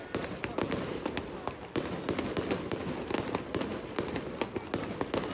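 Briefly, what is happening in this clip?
Aerial fireworks display.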